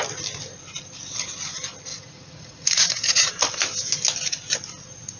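A Molinos del Bosque chocolate puffed rice cake being snapped by hand: light crackling, then one sharp crack about two and a half seconds in, followed by a brief run of crumbly crackles as it breaks apart.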